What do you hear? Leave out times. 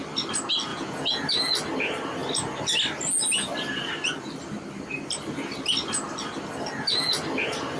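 Small songbirds chirping.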